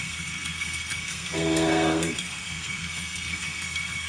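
Phoenix electric motor spinner running steadily as it spins flax, its flyer whirring with a constant high whine over a low hum. A short, held vocal 'um' sounds about halfway through.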